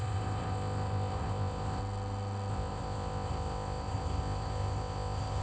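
Bezzera Duo espresso machine's pump humming steadily as an espresso shot extracts.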